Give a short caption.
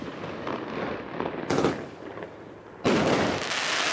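An 18-shot, 200-gram consumer fireworks cake firing in sequence.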